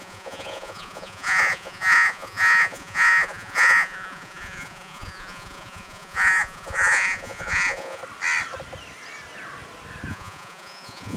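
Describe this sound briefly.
Crows cawing.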